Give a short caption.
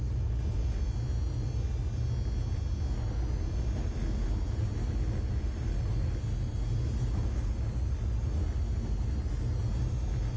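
Electric locomotive running at speed, heard inside the driver's cab: a steady, loud rumble of wheels and running gear on the rails, with several faint, constant high whining tones over it.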